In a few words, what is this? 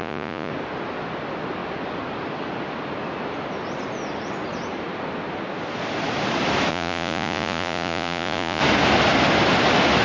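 river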